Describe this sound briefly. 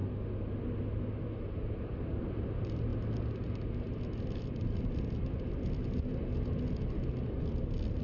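Cabin noise of a BMW 125d under hard acceleration to high speed: its four-cylinder twin-turbo diesel pulling, with loud road and wind noise. The engine tone shifts as the revs change.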